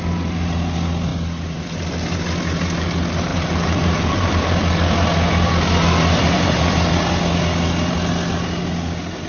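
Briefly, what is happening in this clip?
Kubota rice combine harvester's diesel engine running steadily under load while it cuts and threshes rice: a loud, deep, even drone.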